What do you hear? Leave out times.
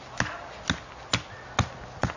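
A short-handled axe chopping into the trunk of a small live conifer near its base.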